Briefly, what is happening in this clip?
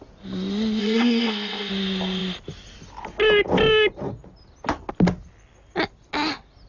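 A boy droning with his voice while he plays.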